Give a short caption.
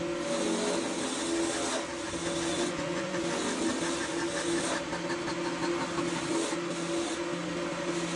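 Corded handheld electric power tool running with a steady hum while it works against the wooden vase, cutting and rubbing the wood.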